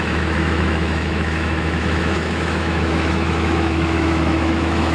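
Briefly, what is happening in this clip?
Massey Ferguson 8480 tractor's six-cylinder diesel engine running steadily under the heavy load of pulling an eight-furrow Kverneland plough, growing gradually louder as it comes closer.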